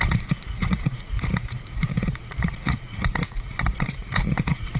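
Galloping horse's hooves drumming on grass turf in a steady stride rhythm of about one and a half strides a second.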